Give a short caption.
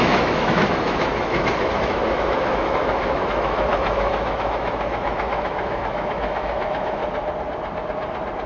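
MBTA Green Line Type 8 light rail train passing slowly over a crossing: a steady electric whine from its traction inverters.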